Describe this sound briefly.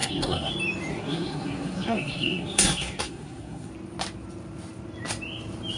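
Sharp knocks and slaps of a wooden rolling pin and paratha dough against the counter as the dough is rolled out thin and lifted.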